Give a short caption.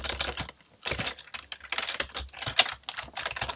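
Typing on a computer keyboard.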